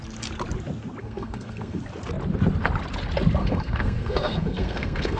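Wind on the microphone and water against a small boat's hull, with scattered small knocks and clicks. The noise grows louder about halfway through.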